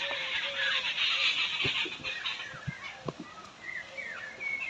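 Birds calling in the surrounding trees: a dense high chorus for the first couple of seconds, then repeated short falling chirps. A few soft low thuds, likely the wrestlers' bare feet and bodies on the dirt ground.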